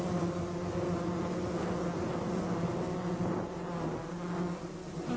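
Honeybees buzzing in a steady hum of wingbeats.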